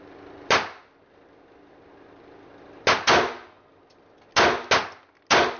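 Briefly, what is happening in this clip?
A 9mm pistol fired about seventeen times, each a sharp crack.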